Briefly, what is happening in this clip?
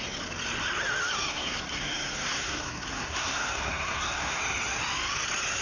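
Electric radio-controlled buggy's motor whining, its pitch rising and falling as the throttle is worked, over a steady hiss.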